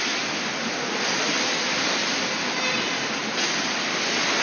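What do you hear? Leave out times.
Steady rushing wash of pool water splashing and churning.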